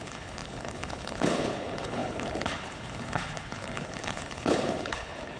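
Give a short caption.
Aerial fireworks shells bursting: about ten sharp bangs at uneven intervals, several trailing off in an echo.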